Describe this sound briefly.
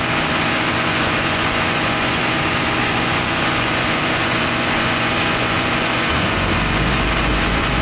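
Paramotor trike engine and propeller running steadily in flight, a constant drone.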